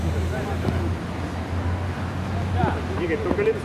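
Players' shouts and calls across an outdoor mini-football pitch over a steady low rumble, with a couple of sharp knocks in the last second or so.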